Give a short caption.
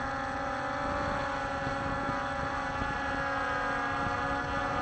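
Multirotor drone's electric motors and propellers whining steadily, several pitches together that drift slightly up and down as it flies.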